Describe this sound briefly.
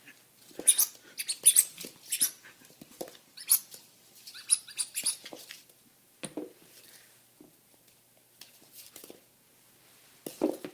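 American Eskimo puppy playing with a squeak toy.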